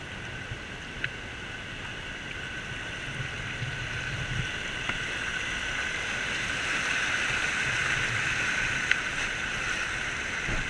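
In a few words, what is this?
river water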